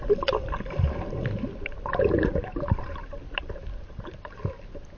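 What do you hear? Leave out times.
Muffled underwater sound picked up by a submerged camera.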